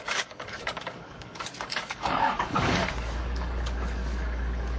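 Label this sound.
car engine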